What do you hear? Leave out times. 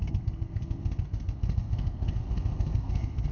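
Harley-Davidson V-twin motorcycle engine running at low speed, a steady low rumble with rapid uneven pulsing.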